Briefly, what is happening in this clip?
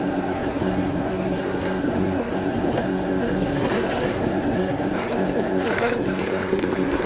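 Steady rushing of a swollen river running high and fast in flood, with a few faint ticks over it.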